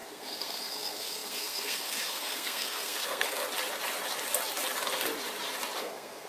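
Wire whisk beating egg yolks and sugar in a glass bowl: faint, quick ticking and swishing of the wires against the glass. It stops about six seconds in.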